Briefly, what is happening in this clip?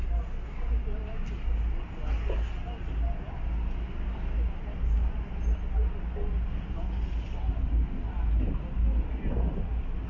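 A large container ship passing close by.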